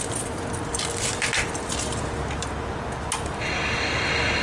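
A few sharp clicks and knocks from the 1970s KMC black-and-white CRT TV's power switch and handling, then about three and a half seconds in a steady static hiss with a faint buzz in it starts from the set's speaker as the TV powers up.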